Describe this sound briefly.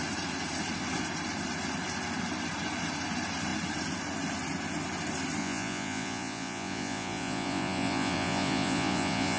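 Fieldking rice combine harvester's engine and cutting header running steadily as it works through standing paddy, getting louder as it comes nearer.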